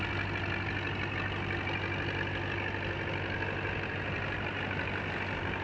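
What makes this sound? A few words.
tractor engine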